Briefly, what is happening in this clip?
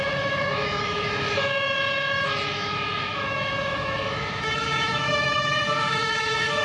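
Two-tone sirens (Martinhorn) on German fire engines, each sounding a steady high-low alternation.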